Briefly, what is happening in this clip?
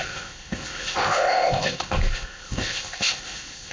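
Irregular knocks and clatter of plastic dessert molds and a jug on a kitchen counter as dissolved jelly is poured into the molds.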